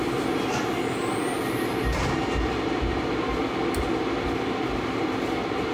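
Steady mechanical hum with a few fixed tones, with one sharp knock about two seconds in and a faint click near four seconds.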